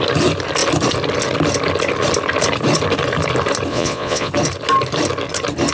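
Metal ladle stirring and pressing boiling stinging-nettle greens in a metal cooking pot, clinking and scraping against the pot in quick, irregular strokes, as the thick stalks are worked so they soften fully.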